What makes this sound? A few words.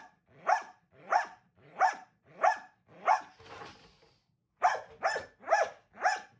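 dog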